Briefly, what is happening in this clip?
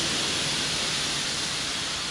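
Slowed-down, sound-designed rush of a .308 rifle shot through a see-through cast acrylic suppressor.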